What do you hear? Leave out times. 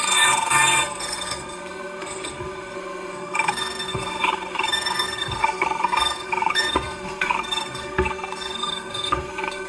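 Xhorse Condor XC-009 battery-powered key duplicating machine cutting a Sargent key.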